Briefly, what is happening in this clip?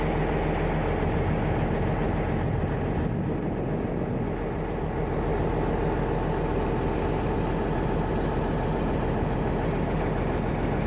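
Caterpillar 988H wheel loader's diesel engine running at steady revs, heard from the cab.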